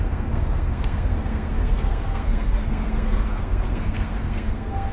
Hualien Station, Hualien City - Walking in the station
Walking in the station, From the station hall, Through the underpass, Then toward the station platform
Hualian City, Hualien County, Taiwan, 29 August 2014, ~12:00